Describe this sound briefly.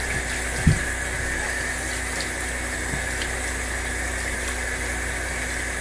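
A faucet running steadily into a sink while a face is rinsed clean of cleanser with splashed water.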